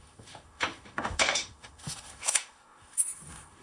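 Workshop handling noises: a series of short clicks and clattering knocks, as of plastic car parts and tools being handled, busiest a little past a second in, with a low thump at the very end.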